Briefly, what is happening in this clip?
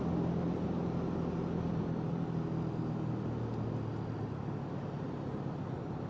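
Honda CB150R's single-cylinder engine running at steady low revs while riding slowly in traffic, over road and wind noise.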